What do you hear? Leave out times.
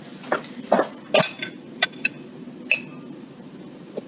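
Kitchen handling noises.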